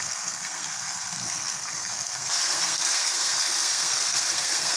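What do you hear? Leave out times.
Chicken frying in oil in a pan: a steady sizzle, with a few clicks of a spoon against the pan as it is stirred.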